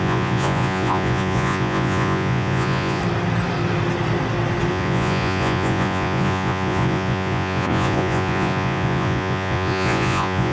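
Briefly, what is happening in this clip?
A steady, low electrical hum of a kitchen appliance, with a few sharp clicks and knocks of a kitchen knife against a plastic cutting board while a red bell pepper is cored and its ribs are cut out.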